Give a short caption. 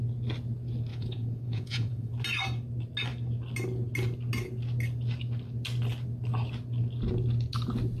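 Close-miked chewing and crunching of food, with many short sharp clicks scattered through it.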